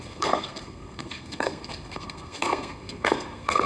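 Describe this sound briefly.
Pickleball rally.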